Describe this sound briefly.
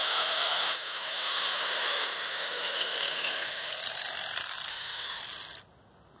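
Electric angle grinder with a flap disc running at speed, grinding on the steel of an old axe head, with a steady high whine over a harsh grinding hiss.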